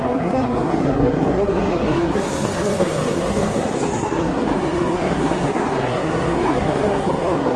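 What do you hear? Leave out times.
Vintage New York subway train of R33 and R36 cars pulling into a station. The wheels and motors rumble steadily on the rails.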